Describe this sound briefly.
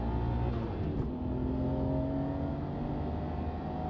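Nissan Skyline GT-R's twin-turbo straight-six, running through a test pipe in place of the catalytic converter, accelerating hard in a turbo spool test, heard from inside the cabin.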